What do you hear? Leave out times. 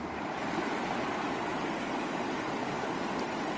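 The Tisza, a fast mountain river, churning over stony riffles: a steady rush of water.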